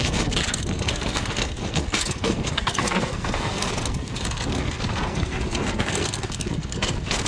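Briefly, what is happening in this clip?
Mountain bike ridden along a dirt singletrack: steady wind noise on the camera microphone over the rumble of tyres on dirt, with frequent clicks and rattles from the bike over bumps.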